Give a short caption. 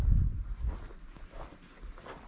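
Insects buzzing steadily at two high pitches.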